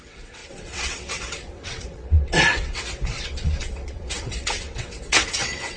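A hand peeler scraping a large cheese wheel, in irregular rasping strokes, with a low knock about two and a half seconds in.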